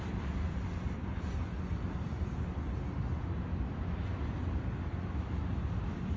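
Double-stack intermodal freight train's well cars rolling past: a steady, deep rumble of steel wheels on rail.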